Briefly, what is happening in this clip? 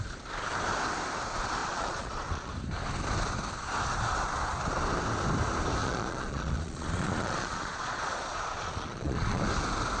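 Skis scraping and sliding over packed snow, with wind rushing over the microphone.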